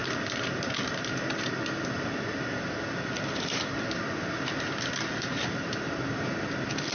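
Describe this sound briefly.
Irregular light clicks and taps over a steady background hiss with a faint steady tone.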